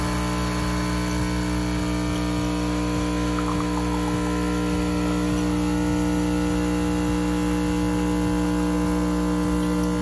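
De'Longhi espresso machine's pump humming steadily while pulling an espresso shot through the portafilter; it cuts off suddenly near the end as the shot is stopped.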